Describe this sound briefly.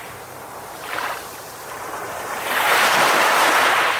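Small waves breaking and washing up on a shore.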